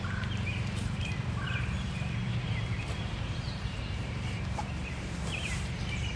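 Woodland birds chirping in short calls over a steady low rumble, with a few footsteps on the dirt road near the start.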